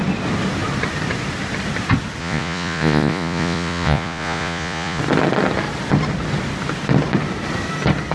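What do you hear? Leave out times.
Aerial firework shells bursting in a fireworks display: sharp bangs at irregular intervals, some in quick clusters, over a continuous low rumble.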